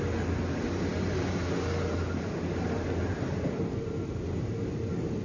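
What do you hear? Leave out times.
Steady rumble and rush of running rail noise heard inside a passenger carriage with open windows, as another train passes close alongside in the opposite direction.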